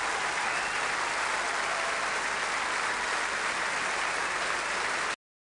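Steady rushing noise that starts suddenly just after the start and cuts off abruptly about five seconds in.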